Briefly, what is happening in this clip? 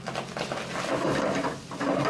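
Wooden spatula stirring and scraping rice in a pot over a gas flame, with the rice and vegetables sizzling as they fry.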